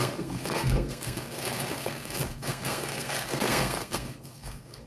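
Plastic wrapping on a piece of cheese crinkling and rustling as it is handled and opened, with one louder rustle a little past the middle.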